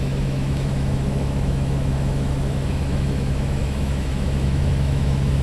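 Cockpit noise of a Convair 580's twin Allison 501 turboprops in flight: a steady drone with a strong, even propeller hum over a low rumble and airflow hiss.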